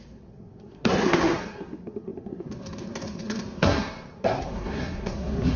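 A wooden kitchen drawer slid shut with a sudden loud knock about half a second in, followed by smaller rattles and knocks, then a cupboard door being opened near the end.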